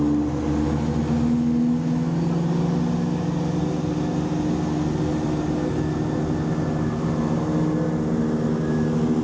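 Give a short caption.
Diesel multiple unit pulling away from a station platform.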